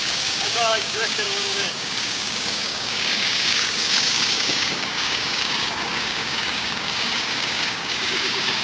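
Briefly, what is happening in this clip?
Ground-level plaza fountain jets spraying and splashing onto wet pavement: a steady, even rush of water.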